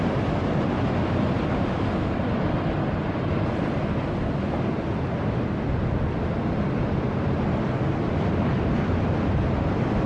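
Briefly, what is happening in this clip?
Sea surf breaking and washing in small waves against a stone harbour pier and beach, with wind buffeting the microphone.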